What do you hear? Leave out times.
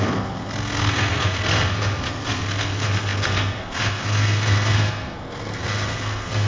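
Wood lathe running while a turning gouge cuts the outside of a spinning wooden vase blank: a rough cutting noise of shavings peeling off, over a steady low hum.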